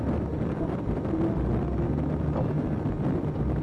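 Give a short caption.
Onboard recording of a HobbyKing Bix3 foam RC plane's electric motor and rear pusher propeller running in flight: a steady motor buzz mixed with heavy wind buffeting on the microphone.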